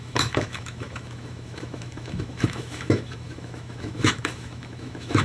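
Scattered sharp clicks and light taps of a metal drill bit being twisted by hand in a hole in thick book board, to burr the hole out, over a low steady hum. There are about half a dozen clicks, the loudest about three seconds in.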